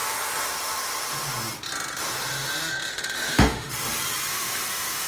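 Loud steady hiss that starts abruptly and cuts off just as suddenly, with a brief dip about one and a half seconds in. A single thump sounds a little before three and a half seconds in.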